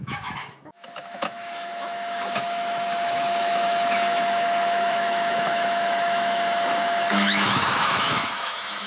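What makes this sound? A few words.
miter saw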